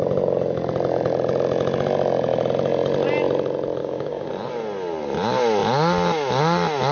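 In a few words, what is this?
chainsaw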